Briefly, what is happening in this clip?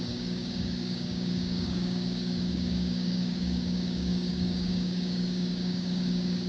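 Steady low electrical hum with a faint hiss from an old soundtrack transfer, with nothing else happening.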